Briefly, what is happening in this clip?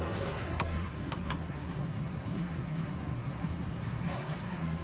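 A steady low mechanical hum.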